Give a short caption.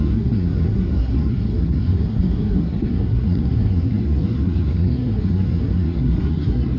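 Steady low rumble and hum inside a parked airliner's cabin, with a faint steady whine above it.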